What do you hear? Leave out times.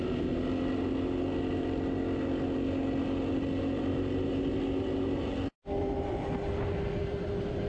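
Quad bike engine running under way.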